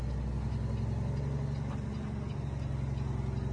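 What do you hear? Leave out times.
Peterbilt semi-truck's diesel engine running under load, heard inside the cab as a steady low drone.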